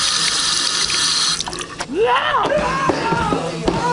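Water running steadily, as from a tap, then cutting off abruptly; after it, a pitched sound sliding up and down in long arcs.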